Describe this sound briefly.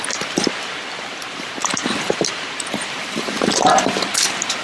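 Chopped vegetables scraped off a wooden cutting board into a simmering cast-iron Dutch oven.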